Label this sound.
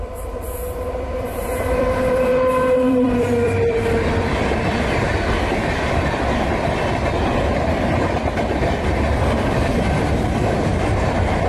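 train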